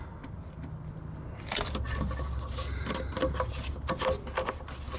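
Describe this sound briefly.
Hand ratchet on a long extension clicking in short, uneven strokes as the screws of a new plastic PCV valve are driven in, with small clicks and knocks of the tool on the housing.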